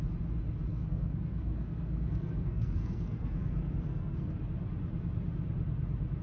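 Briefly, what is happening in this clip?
Steady low rumble of a car driving at road speed, heard from inside the cabin: engine and tyre noise with no change in pace.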